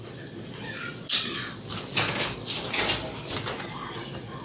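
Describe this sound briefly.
Close-miked eating sounds: chewing and wet mouth noises of someone eating parmesan fries, with the paper wrapper crinkling as fingers pick out more fries. A few short sharp sounds stand out.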